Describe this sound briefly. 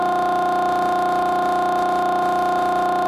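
A steady, unchanging drone of several held tones, mid-pitched, with no change in pitch or loudness.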